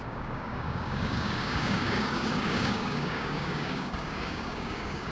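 A passing vehicle: a rushing noise that swells to a peak about two to three seconds in, then fades away.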